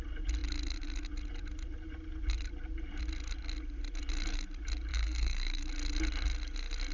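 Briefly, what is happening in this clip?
A 35 hp Evinrude outboard motor driving a small dory at speed, with heavy wind rumble on the microphone and water rushing past the hull.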